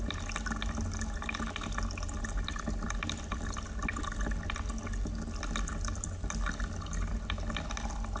fallen branch of a tree in a spreinghead as heard through contact microphones